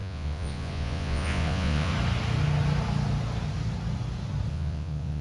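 A motor vehicle passing: a rushing noise swells to its loudest about two and a half seconds in and then fades, over a steady low rumble.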